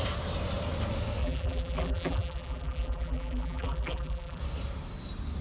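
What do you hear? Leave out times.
Freight trains in a rail yard. First a container train hauled by an electric locomotive passes with a steady tone over a low rumble.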